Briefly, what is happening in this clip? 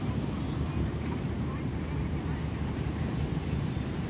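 Steady low outdoor rumble with a faint underlying hum.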